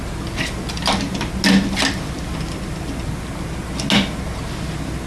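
A small flathead screwdriver prying the lug kit out of a PowerPact B-frame molded case circuit breaker: a few sharp clicks between about one and two seconds in, then another sharp click about four seconds in as the lug kit comes free.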